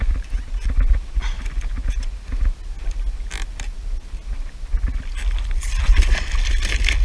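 Knocks and bumps of handling on a plastic sit-on-top fishing kayak, under a low rumble. Near the end a burst of splashing and dripping water as a hooked fish is swung out of the sea and into the kayak.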